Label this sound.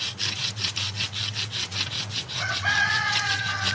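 pruning saw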